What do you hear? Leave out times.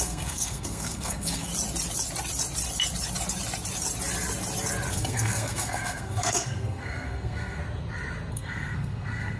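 A wire whisk stirring dry gram flour and semolina in a stainless steel bowl.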